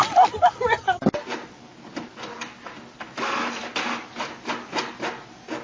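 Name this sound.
printer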